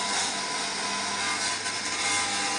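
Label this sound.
angle grinder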